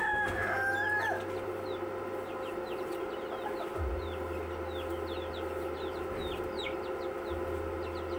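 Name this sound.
rooster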